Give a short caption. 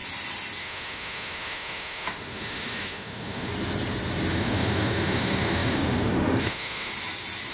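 Hypertherm Powermax 105 plasma torch on a Dynatorch XLE CNC table, cutting holes in steel plate: a steady, loud hiss from the arc.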